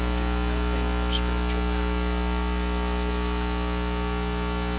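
Steady electrical mains hum from the sound system.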